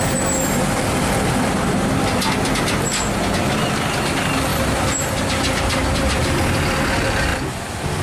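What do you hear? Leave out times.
Street traffic: engines of a city bus, trucks, cars and a motorcycle running and passing in a steady mix, with a few brief clicks.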